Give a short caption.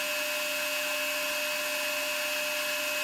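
TIG welding arc run without filler rod.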